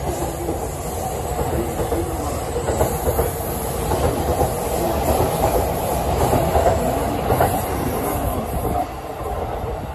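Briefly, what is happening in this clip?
JR E531-series electric commuter train running along the platform, with a steady rumble of wheels on rail and clacking over the rail joints.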